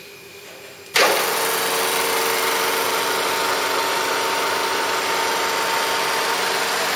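Butler Elgamill CSN10 milling machine switching on about a second in with a sharp click, then running steadily with a hum and a few steady tones over a hiss.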